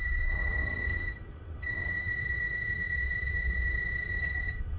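A UNI-T clamp meter's continuity buzzer sounds a steady high beep, cutting out for about half a second twice. The beep signals that the electric-scooter brake lever's sensor switch is closing the circuit, so the brake sensor is working.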